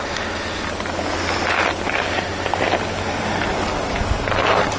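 A few faint, short scuffs over a steady low hum, with a voice starting right at the end.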